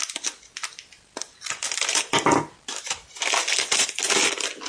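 Foil trading-card booster pack wrapper rustling and tearing as it is opened by hand, in three rounds of rustling separated by short pauses.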